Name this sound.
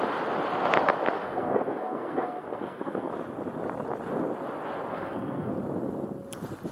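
wind noise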